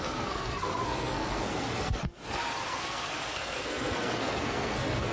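Steady rush of floodwater running down a street, with a car driving slowly through the water. Two brief, loud knocks come a little over one and a half seconds in.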